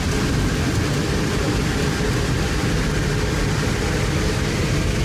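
Boeing C-17 Globemaster rolling out on the runway after touchdown, heard from inside the flight deck: a steady low rumble with hiss from its engines and airflow, unchanging throughout.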